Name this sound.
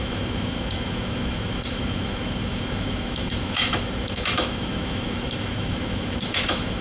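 computer mouse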